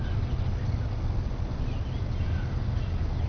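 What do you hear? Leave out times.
Wood fire burning in a wood stove with a few faint crackles over a steady low rumble, while small birds chirp faintly now and then.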